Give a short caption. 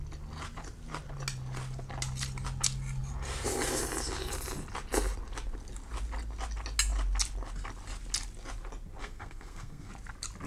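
A person chewing and crunching crispy rice pancake (banh xeo) close to the microphone, with a stream of irregular crisp crackles and bites.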